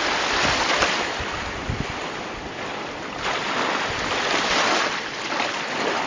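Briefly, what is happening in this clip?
Small waves breaking on a pebble beach.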